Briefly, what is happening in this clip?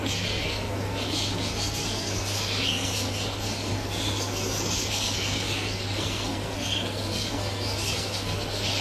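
Small birds chirping and twittering without pause, many short high chirps overlapping, with a few louder chirps standing out. A steady low hum runs underneath.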